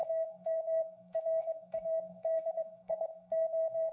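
Morse code (CW) sent as a single steady beep, keyed on and off in a quick pattern of dots and dashes, over a steady low hum.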